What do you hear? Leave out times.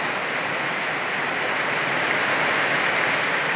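Very heavy rain falling steadily: the dense, even hiss of a downpour on leaves, plant pots and the ground.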